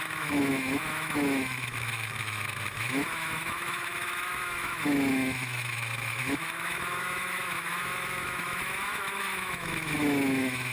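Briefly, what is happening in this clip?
Small off-road motorbike engine ridden hard around a dirt track. It revs up and drops off over and over as the throttle opens and closes.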